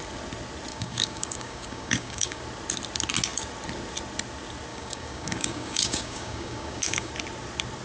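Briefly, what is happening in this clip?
Lock pick and tension wrench working in the keyway of an American Lock 1100 padlock.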